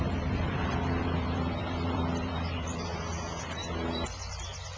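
A steady low engine hum that cuts off suddenly about four seconds in, with birds chirping near the end.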